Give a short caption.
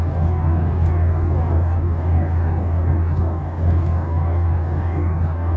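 Steady low drone of a Boeing 737's cabin in cruise: engine and airflow noise heard from a passenger seat.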